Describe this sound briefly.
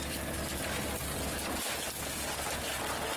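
Hydraulic scrap car baler running, its ram pushing a compacted car bale out of the press.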